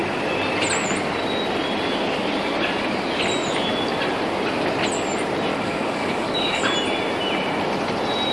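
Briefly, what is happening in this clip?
Small songbirds calling and singing over a steady, even rushing background.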